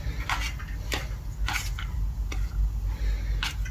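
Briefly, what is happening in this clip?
Scattered small clicks and taps of plastic slime tubs and lids being handled over a metal muffin tin.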